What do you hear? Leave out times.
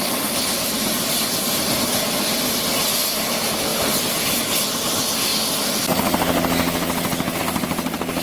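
Turbine medical helicopter running on the ground with its rotor turning: a steady engine whine and rushing hiss.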